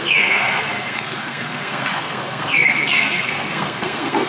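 Three short, high chirping animal calls, each sliding down in pitch and then holding briefly: one right at the start and two close together about three seconds in. They sound over a steady background hiss, with a small knock near the end.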